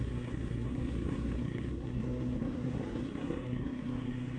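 Motorcycle engine running at a steady pitch while the bike rides along.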